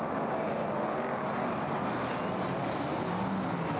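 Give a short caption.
A pack of BriSCA F1 stock cars' V8 engines running hard together at race speed, a steady, dense engine drone with no let-up.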